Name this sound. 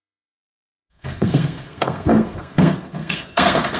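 rummaging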